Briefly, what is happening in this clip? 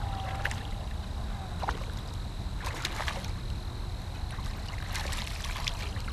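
A hooked crappie splashing at the surface as it is reeled in to the bank: several short splashes.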